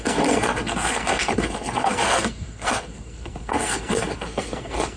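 A small cardboard gift box being opened by hand: its flaps and card scraping and rustling in short, irregular strokes, with a quieter lull around the middle.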